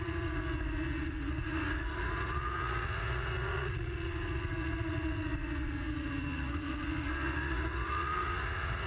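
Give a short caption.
Onboard sound of a racing superbike's engine held at high revs.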